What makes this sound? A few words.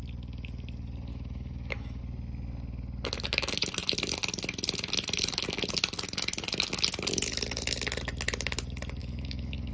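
suction toy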